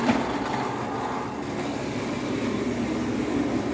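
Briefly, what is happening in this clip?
Electric dough sheeter running steadily, its motor and rollers humming as bread dough is passed back and forth between the rollers, with a few sharp knocks along the way.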